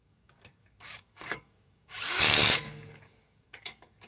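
Ridgid R872081 brushless subcompact impact wrench on a car lug nut in auto mode: a few light clicks, two short spins about half a second in, then a loud burst of hammering lasting under a second. The auto mode stops hammering early and leaves the lug nut under-tightened.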